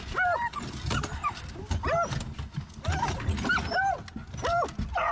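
Beagles yelping in short high cries that rise and fall, about two a second, excited as they are collared up for a rabbit hunt.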